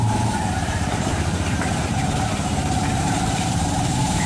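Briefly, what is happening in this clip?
Motorcycle tricycle's single-cylinder motorcycle engine running steadily, getting gradually louder as it comes closer.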